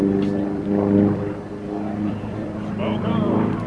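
Piston engine of a single-engine warbird fighter flying overhead: a steady drone that weakens in the second half, with voices near the end.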